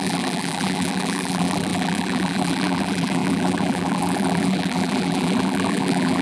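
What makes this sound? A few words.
kart engine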